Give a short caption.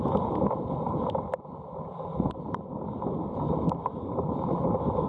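Steady rushing wind noise on the microphone while riding a cyclocross bike, with scattered small clicks and knocks from the bike over rough ground.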